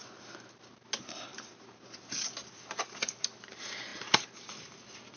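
Tarot cards sliding across a wooden desktop and being laid down: soft scrapes and light taps, with one sharper click about four and a half seconds in.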